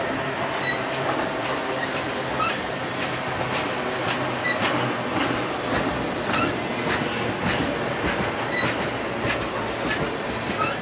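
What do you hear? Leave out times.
Freight train of steel tank cars rolling past with a steady rumble, its wheels clicking over the rail joints.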